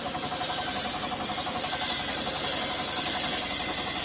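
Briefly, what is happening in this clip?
Homemade engine-driven circular saw bench running while its blade rips a teak log lengthwise into boards: steady engine running under a constant blade whine. The sound changes abruptly a few times.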